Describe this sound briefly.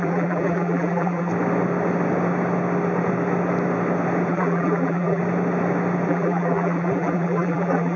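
Airbus A320 cabin noise at a window seat over the wing: steady jet engine drone with a low hum and airflow hiss, the aircraft descending on its arrival.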